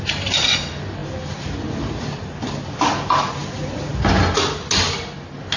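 Kitchen clatter: a string of clicks and knocks from utensils and cookware, the loudest a heavy thump about halfway through, over a low steady hum.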